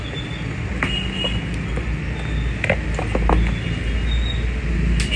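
Several small, sharp plastic clicks as a handheld ear-piercing gun is handled and loaded, over a low steady room hum.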